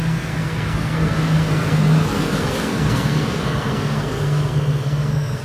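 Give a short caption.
USA Trains G-scale model NYC PA-1/PB-1 diesel locomotives running on analog (DC) track power, giving a steady low motor hum with a rushing noise over it.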